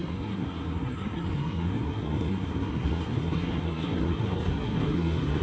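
ET22 six-axle electric freight locomotive hauling a train of covered wagons along the track, its steady rumble growing gradually louder as it draws near.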